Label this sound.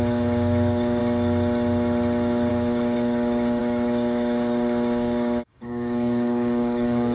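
potter's wheel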